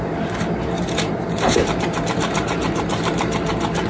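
Spinning turntable under a freshly poured acrylic painting, clicking rapidly and evenly as it turns, with a short knock just under two seconds in. The clicks grow clearer after about two seconds as the spin gets going.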